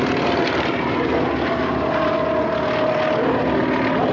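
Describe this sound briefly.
Sukhoi aerobatic planes' nine-cylinder radial engines and propellers running in flight overhead.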